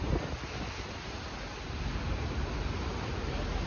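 Steady roar of the Horseshoe Falls at Niagara and the churning water at its base, with wind rumbling on the microphone.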